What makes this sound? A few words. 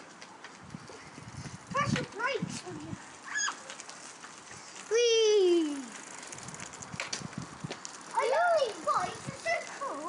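children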